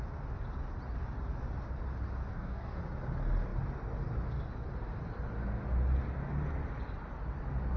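Steady rumble of city traffic, swelling louder three times as heavier vehicles pass.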